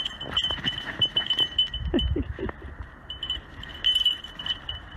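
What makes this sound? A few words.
collar bell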